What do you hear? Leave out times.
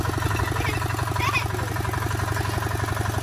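Trâu Vàng diesel walk-behind tiller, its small single-cylinder diesel engine running steadily with a rapid, even knock as the machine is driven slowly forward.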